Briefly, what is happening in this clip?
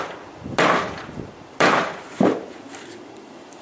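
Ball-peen hammer striking a snap-setting punch to set a snap fastener through jacket fabric on a wooden board.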